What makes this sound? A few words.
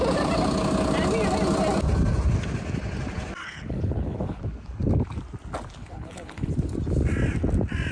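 truck engine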